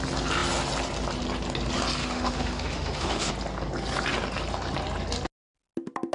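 Chicken stew in tomato sauce simmering in a pan: a steady bubbling hiss with small pops. It cuts off suddenly about five and a half seconds in, and a few light clicks follow near the end.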